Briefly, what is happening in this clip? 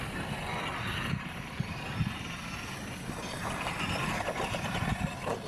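Radio-controlled scale trucks racing over a dirt course and wooden ramps: an uneven running rumble with scattered knocks as they hit the ramps and rails.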